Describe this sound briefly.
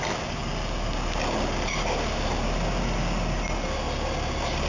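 Peterbilt garbage truck's diesel engine running steadily as the truck moves along the curb.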